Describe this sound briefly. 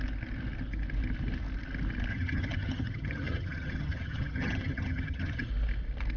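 Mountain bike rolling over a dirt forest trail, heard from a handlebar-mounted camera: a steady rumble of tyres and wind buffeting the microphone, broken by frequent short rattles and knocks as the bike goes over bumps.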